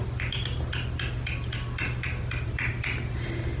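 Light, irregular clicks and taps of a product card and its packaging being handled, about a dozen over three seconds.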